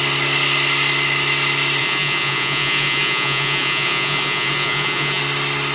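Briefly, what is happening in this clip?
Portable fire pump engine running hard at a steady high speed as it drives water through the attack hoses.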